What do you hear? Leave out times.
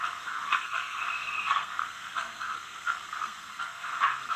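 Zimo sound decoders in two Roco HO-scale BR 52 steam locomotive models playing steam exhaust chuffs and hiss through their small onboard speakers, the chuffs from the two locomotives overlapping unevenly. The sound is thin, with little bass.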